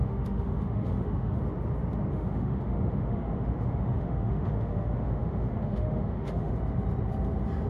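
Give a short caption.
Hokuriku Shinkansen train heard from inside the passenger cabin as it pulls out of a station: a steady rumble of the running gear under a traction-motor whine that climbs slowly in pitch as the train gains speed.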